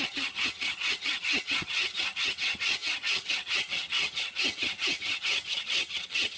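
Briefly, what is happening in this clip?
Hand saw cutting through a dry dead log in quick, even back-and-forth strokes.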